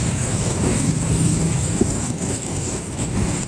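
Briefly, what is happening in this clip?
Egg batter sizzling in a hot griddle pan with round wells: a steady hiss over a low, even rumble.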